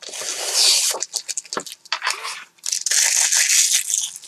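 Protective plastic film being peeled off an acetate sheet: a crackling, tearing rustle in two stretches, with small clicks of card and plastic being handled in between.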